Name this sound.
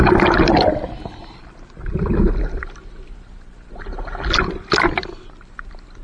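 water splashing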